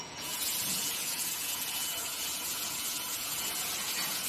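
Steady machinery noise from an induction heating furnace line for hot-forging bolt blanks, with a faint high steady whine.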